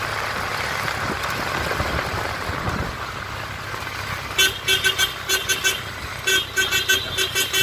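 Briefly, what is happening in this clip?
Road noise from riding in traffic: an engine running with steady rush.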